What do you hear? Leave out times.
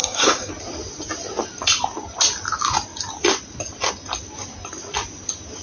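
Mouth sounds of a person chewing a bite of puri dipped in chole: a string of irregular short clicks and crackles.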